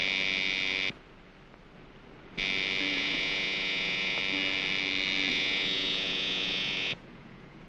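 Electric tattoo machine buzzing steadily in two runs: the first stops about a second in, and the second starts about two and a half seconds in and runs for some four and a half seconds.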